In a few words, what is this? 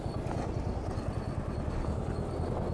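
pressure washer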